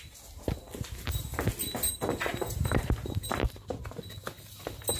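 Cow's hooves knocking on hard, packed ground as it is led along: a run of irregular steps, loudest about two and a half seconds in.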